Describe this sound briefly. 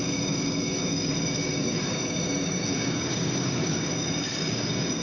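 MEM AFB 99 automatic can flanger/beader combination machine and its can conveyor running, a continuous metallic clatter of tinplate cans under a steady high-pitched whine.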